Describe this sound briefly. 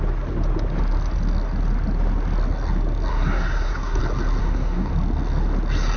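Steady low rumble of the boat's engine mixed with wind on the microphone.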